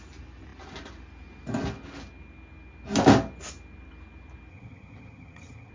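Shiba Inu eating dry kibble from a square metal tin: a few short rattling knocks of muzzle and food against the tin, the loudest about three seconds in.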